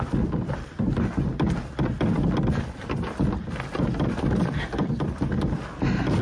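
Footsteps of a hiker carrying a canoe and pack, walking steadily on a dirt road covered with fallen leaves, at about two steps a second.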